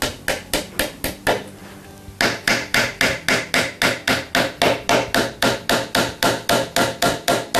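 Pin hammer driving pins into a softwood pine batten: quick taps about four a second, a short pause about one and a half seconds in, then a longer run of louder strikes at the same pace.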